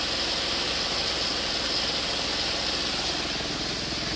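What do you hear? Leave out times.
High-compression diesel engine converted to run on woodgas, running steadily with no sign of knock.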